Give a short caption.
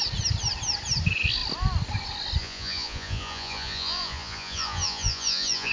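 Birds calling in the African bush.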